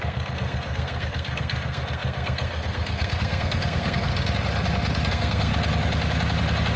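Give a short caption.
Single-cylinder diesel engine of a homemade ledok dump truck running steadily.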